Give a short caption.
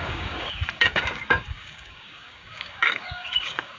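Sharp clinks and knocks in three irregular bunches: a hand digging tool striking stones and hard earth while the roots of an Acalypha shrub are dug out from among rocks.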